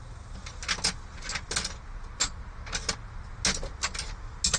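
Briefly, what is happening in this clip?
Metal sockets and tools clinking and rattling as they are rummaged through while searching for a socket adapter: irregular sharp clinks, a few ringing briefly.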